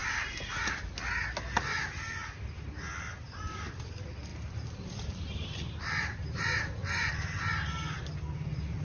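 Crow cawing repeatedly in two runs of short harsh calls, the second run starting about six seconds in.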